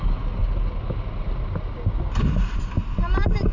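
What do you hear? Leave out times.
Passenger van running, heard from inside the cabin as a steady low rumble with road noise.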